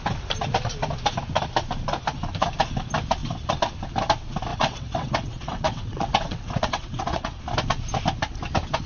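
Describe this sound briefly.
A pair of carriage horses walking on a paved road, their hooves clip-clopping in a steady, even rhythm.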